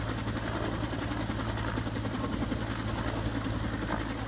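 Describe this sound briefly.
Helicopter in flight with a slung water bag: the rotor beats steadily over a constant low engine drone.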